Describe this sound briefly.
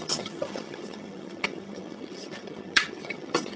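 Small metallic clicks and clinks of a steel wire cable being worked with hand tools, a crimping tool and cable cutters.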